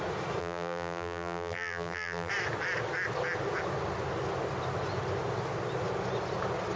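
A bird gives a quick series of about six harsh calls, roughly three a second, fading toward the end, over a steady low background noise.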